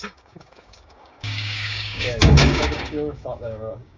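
A cordless angle grinder runs for about a second with a steady hum and hiss. It is followed by a single loud bang, the loudest sound, and then a man's voice.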